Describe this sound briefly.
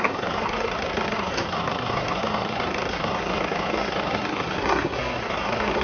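Valtra 6400 tractor's Sisu 4.4-litre four-cylinder diesel engine running steadily.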